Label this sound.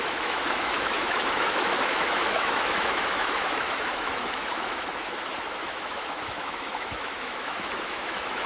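water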